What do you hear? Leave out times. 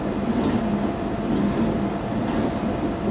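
Front-loading washing machine tumbling a load of laundry.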